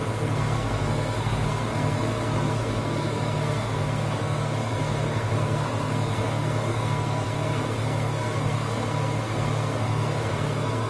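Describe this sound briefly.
Steady low mechanical hum with a faint constant high tone over it; the hum pulses slightly and regularly but never stops or changes.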